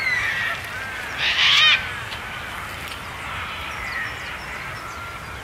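Early-morning birdsong, several birds calling at once with short rising and falling chirps. One louder burst of quick repeated notes comes about one and a half seconds in.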